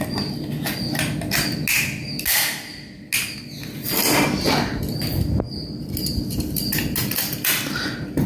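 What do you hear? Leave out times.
Plastic modular switches being snapped into a plastic switch plate frame by hand: irregular small clicks, taps and rattles of plastic on plastic, with a few louder snaps and short rustles of handling.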